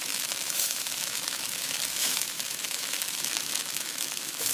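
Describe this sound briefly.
Fried rice with tofu, carrot and peas sizzling in a hot stainless steel wok, with occasional scrapes and taps of a spatula as it is stirred.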